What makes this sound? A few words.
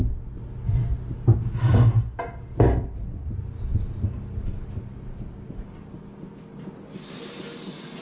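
water tap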